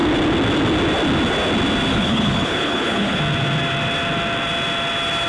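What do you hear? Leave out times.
Radio-controlled model airplane's motor and propeller running loud in flight, picked up by an onboard camera.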